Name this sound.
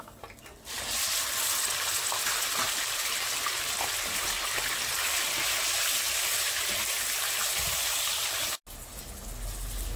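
frying meat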